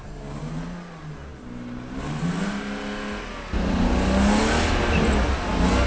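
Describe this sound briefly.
BMW 325i's engine revving up and down over and over as the car is thrown into a drift on snow.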